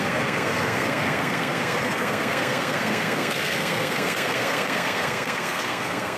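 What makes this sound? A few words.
ocean surf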